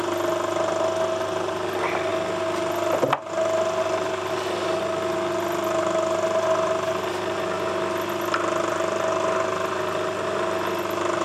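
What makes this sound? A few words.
lathe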